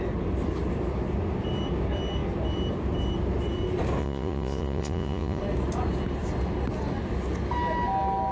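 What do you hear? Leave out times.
Passenger train running through a station, heard from inside the carriage as a steady low rumble.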